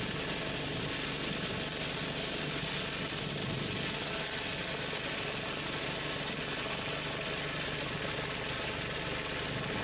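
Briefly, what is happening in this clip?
A pressure washer's engine runs steadily under load, with the even hiss of high-pressure water spraying from a Mi-T-M 20-inch surface cleaner as it is pushed over concrete.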